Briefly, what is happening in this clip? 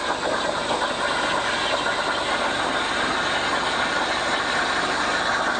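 Hypertherm plasma torch on a CNC table cutting steel plate: a loud, steady hissing rush of the plasma arc and its air.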